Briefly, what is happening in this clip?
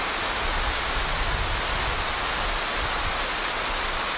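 Steady, loud rushing of a waterfall, loud enough to drown out other sounds.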